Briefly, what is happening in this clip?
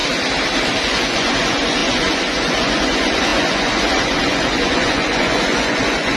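Band sawmill running, its blade cutting lengthwise through a large log with a steady loud machine whine and rushing noise.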